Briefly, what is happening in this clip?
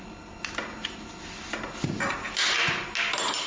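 Combined rear wheelchair restraint units being taken off the vehicle's floor rail: faint scattered clicks and knocks of the metal fittings.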